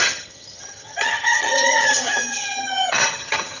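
A rooster crowing once, a single drawn-out call of nearly two seconds that drops in pitch at the end. Before and after it, a metal utensil strikes the wok with two sharp clacks.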